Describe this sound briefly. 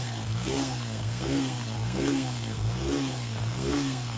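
Suzuki Gixxer's single-cylinder four-stroke engine running steadily through its exhaust silencer.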